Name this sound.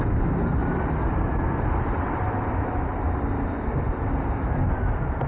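road traffic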